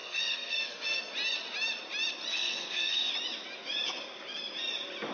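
A baby macaque crying: a rapid run of short, high-pitched arched cries, about three a second, that stops about five seconds in, followed by a brief rougher sound near the end.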